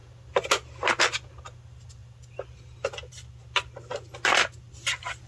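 A kitten pawing at a box-shaped toy coin bank: irregular taps, clicks and scratches of paw and claws on the box and its lid, the loudest cluster about four and a half seconds in.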